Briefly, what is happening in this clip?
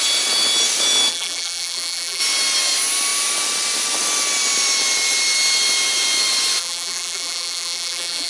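Electric plunge router running at full speed, its bit carving into hardwood: a steady high whine over the hiss of the cut. The whine's pitch wavers slightly as the bit takes the load.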